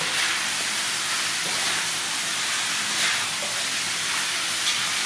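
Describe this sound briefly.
Pork ribs, lemongrass, chillies and greens sizzling steadily in a hot pan as they are stir-fried.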